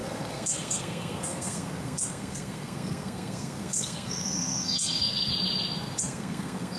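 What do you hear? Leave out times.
Birdsong: many short, sharp high chirps.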